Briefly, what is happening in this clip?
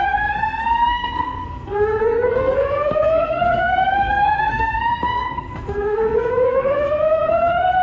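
Building fire alarm evacuation system sounding its whoop tone.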